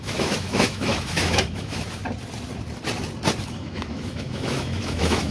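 Irregular clicks, taps and scrapes of a screwdriver working at the plastic louvres and front panel of a Blue Star split AC indoor unit, over a steady low hum.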